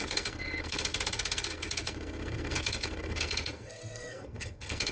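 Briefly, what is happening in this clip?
Impact printer printing a line of ASCII art: rapid, steady clacking of the print head as it strikes along the line, over a low motor hum.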